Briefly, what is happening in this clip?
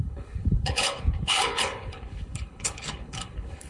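Small stainless steel bolts, nuts and fittings clinking and clicking against a stainless steel food-container stove body as they are fitted, in irregular clusters of sharp metallic ticks, some ringing briefly.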